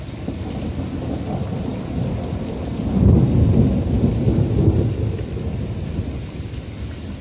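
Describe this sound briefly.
Thunderstorm: steady rain with rolling thunder.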